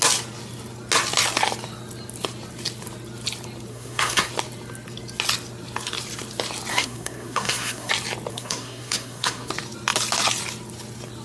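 A utensil stirring a chopped egg and hot dog filling in a plastic container, with irregular clicks and scrapes against the plastic, over a steady low hum.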